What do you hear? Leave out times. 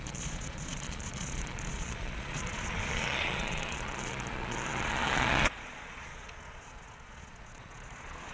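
Cars passing on the road over steady wind and road noise on a bicycle-mounted camera's microphone.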